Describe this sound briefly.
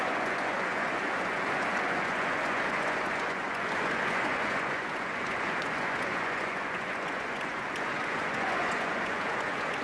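A large crowd applauding in a steady, sustained round of clapping.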